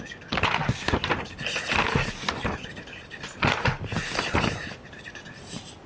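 Pages of a paper book being turned quickly by hand, a sharp paper swish every second or so.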